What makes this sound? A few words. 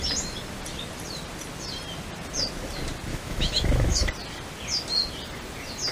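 finches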